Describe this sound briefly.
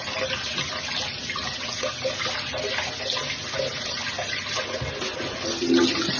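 Kitchen tap running into a stainless steel sink while potatoes are rubbed and rinsed by hand in a pot of water.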